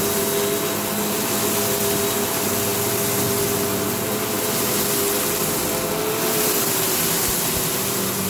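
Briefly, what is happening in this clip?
Shark Rotator Powered Lift-Away upright vacuum running over carpet and sucking up crushed stale tostada shell crumbs. A steady motor hum runs under a rattling hiss of crumbs that swells and fades as the head passes back and forth over the pile.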